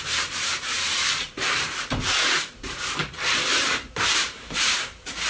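A hand-held sanding block rubbing over a freshly painted wooden door in repeated back-and-forth strokes, wearing through the paint to give it a distressed finish.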